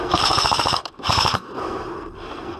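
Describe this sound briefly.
M4-style airsoft rifle firing several short bursts on full auto, each a rapid, even rattle of shots.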